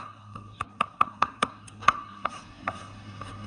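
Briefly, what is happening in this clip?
Meat cleaver chopping garlic and red chilies on a wooden chopping board.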